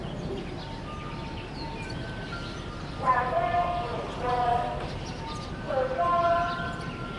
Small village, the sound of birds
Zoom H2n MS +XY
Shuilin Township, 雲151鄉道, 18 February 2015, 08:45